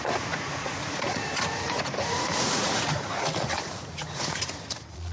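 Car interior sounds: a run of irregular clicks and knocks over a low, steady engine hum, with a brief rushing hiss about two seconds in.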